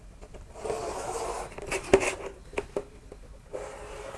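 Chalk scraping along a long ruler on a chalkboard as a straight line is drawn: a scratchy stroke about a second in, a sharp tap about two seconds in followed by a few lighter taps, then another scraping stroke near the end.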